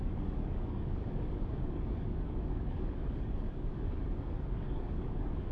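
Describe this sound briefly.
Steady, unbroken road and wind noise of a 2016 Mercedes-Benz E 220d estate being driven, a low rushing that stays level throughout.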